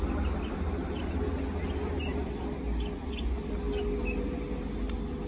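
Outdoor park ambience: a steady low rumble with a faint steady hum, and a few faint, short high chirps scattered through the middle.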